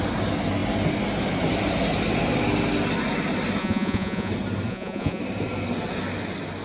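Northern diesel multiple unit moving out past the platform, its engines and wheels on the rails running close by, then fading as it draws away in the second half.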